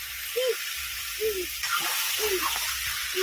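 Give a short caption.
Raw chicken pieces sizzling in hot oil and fried masala in a steel kadai, stirred and scraped with a steel ladle.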